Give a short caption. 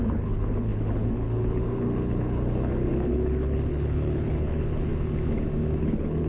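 Motorcycle engine running at road speed through a series of curves, its pitch rising and falling gently with the throttle.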